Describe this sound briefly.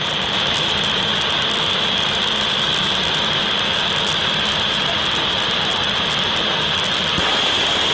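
Jet dragster's jet engine running at high power: a loud, steady roar with a sustained high whine over it.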